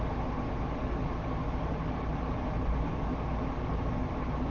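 Through-wall air conditioner running with a steady low rumble and hum.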